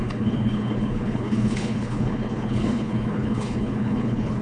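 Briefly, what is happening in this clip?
Steady low machine hum with several light clicks and taps of metal parts as the nuts are fitted back onto a frozen beverage machine.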